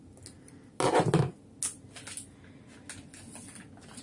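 A trading-card pack being opened by hand: a short loud clatter about a second in, a smaller click just after, then faint rustling of the wrapper as the cards are slid out.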